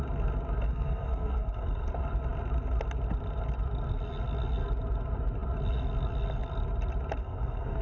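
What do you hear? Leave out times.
Steady rush of wind and tyre noise on a handlebar-mounted GoPro, heaviest in the low end, as a road bike rolls along at speed.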